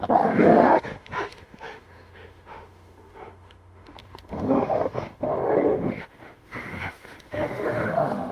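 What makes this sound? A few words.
dog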